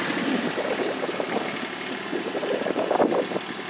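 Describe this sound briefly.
Kubota RTV-X1100C's 0.9-litre three-cylinder diesel idling steadily.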